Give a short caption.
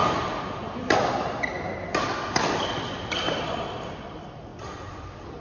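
Badminton rally.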